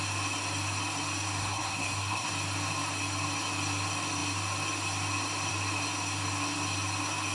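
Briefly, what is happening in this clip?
Brake disc lathe running steadily, turning a brake disc as its cutting tools skim the disc faces: an even motor hum with a thin, high whine over it.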